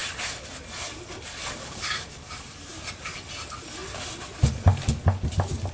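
Paper towel wiping and scrubbing over the Kohler KT17's cast-iron cylinder jug and bore, a quick run of rubbing strokes that cleans out the honing residue. About four seconds in, a cluster of louder knocks and bumps as parts are handled on the workbench.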